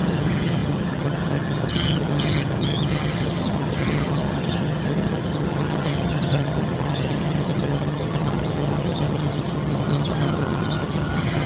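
Songbird nestlings' high, thin begging chirps, short squiggly notes repeated every half second or so, over a steady low hum. A thin, steady high whine runs through the first half and stops about four and a half seconds in.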